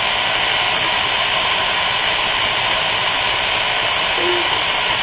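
Small electric motor of a toy tornado tower running steadily at its highest speed, spinning water into a vortex: an even whir mixed with swirling water.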